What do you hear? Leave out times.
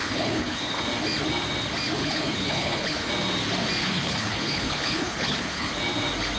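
FDM 3D printer running a print: its stepper motors sing in short tones that switch on and off and change pitch with each move, over the steady whoosh of the radial part-cooling blower fan.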